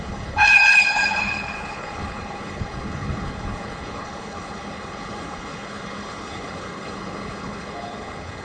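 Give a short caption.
DD51 diesel-hydraulic locomotives shunting oil tank wagons.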